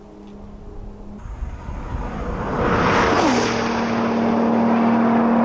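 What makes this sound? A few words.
race car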